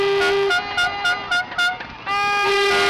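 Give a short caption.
Several boat horns sounding together at different pitches in long, overlapping blasts.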